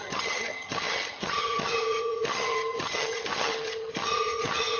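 A rapid string of lever-action rifle shots, about two a second, each hit answered by the ringing of steel targets; a steady metallic ring from one target keeps sounding as it is struck again and again.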